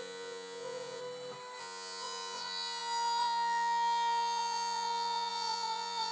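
Rotary-tool spindle of a small Mantis-30 CNC mill whining at high speed as its bit routes a pocket in wood. The whine is loud and steady, dipping slightly in pitch about two and a half seconds in.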